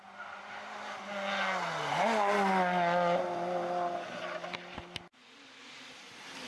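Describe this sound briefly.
Rally cars' engines at high revs through a tight bend, three cars in turn, the sound cutting off suddenly between them.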